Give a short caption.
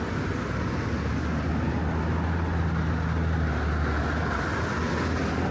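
Motor vehicle traffic passing.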